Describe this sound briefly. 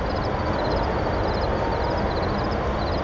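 Haunted-house night ambience playing back.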